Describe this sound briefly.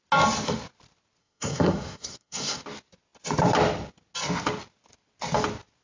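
Silicone spatula scraping and stirring a crumbly roasted flour and dry-fruit mixture in an aluminium pan, in about a dozen separate short strokes with silent gaps between them.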